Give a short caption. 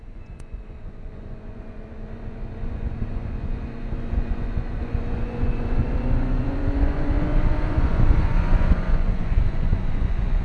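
Mk5 VW Golf GTI's turbocharged four-cylinder engine under hard acceleration, heard from a bumper-mounted camera.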